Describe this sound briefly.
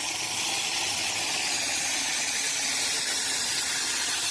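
Refractory gunning nozzle spraying mix onto a brick ladle lining with compressed air: a steady, unbroken hiss of air and material, with a machine running underneath.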